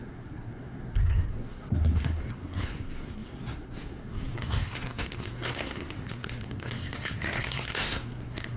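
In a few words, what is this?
crinkling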